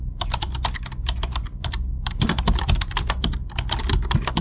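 Keyboard typing: a rapid, irregular patter of clicks, several a second, over a low steady hum.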